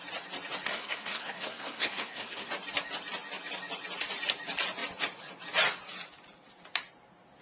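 Inkjet printer printing: the print head sweeping back and forth in quick rasping passes, several a second, with paper rustling. It stops about six and a half seconds in, followed by a single click.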